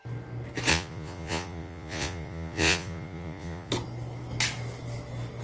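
Hands handling soft chin chin dough: short soft slaps and rustles about once every half second to a second, over a steady low hum.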